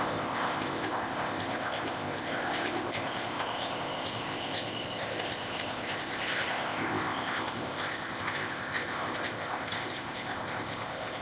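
MG70-8 dough divider rounder running steadily: a constant motor hum under the noise of its rounding rollers. One sharp click sounds about three seconds in.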